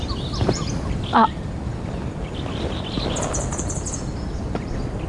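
Rainforest ambience: birds chirping over a steady low background, with one short, loud pitched call about a second in and a high, rapid trill around the middle.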